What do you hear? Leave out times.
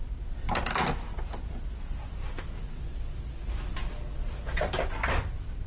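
Metal hand tools and small parts being handled and set down on a workbench.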